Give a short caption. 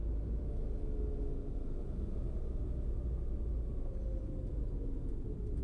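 Vehicle driving steadily along a road.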